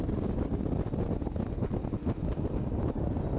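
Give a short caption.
Heavy wind buffeting on an externally mounted camera's microphone at track speed, over the steady running of a C6 Corvette Z06's LS7 V8.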